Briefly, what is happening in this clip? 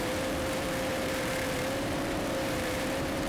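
ZMR250 mini quadcopter's motors and propellers whining steadily, recorded by the onboard camera, so the sound is loud and distorted. The pitch wavers up and down with the throttle.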